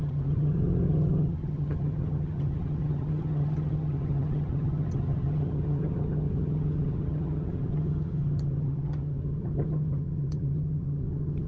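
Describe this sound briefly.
Lamborghini Urus's twin-turbo V8 heard from inside the cabin, cruising with the revs wandering.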